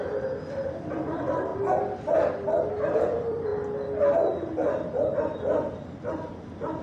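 A dog whining in long, slightly falling tones, then giving a string of short yips and barks in the second half.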